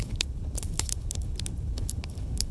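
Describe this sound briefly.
Fire burning in a fireplace, crackling with frequent irregular sharp pops over a low, steady rumble.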